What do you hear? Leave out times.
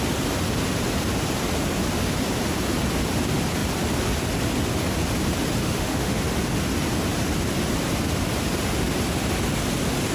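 River in flood pouring over a weir: a loud, steady rush of churning water.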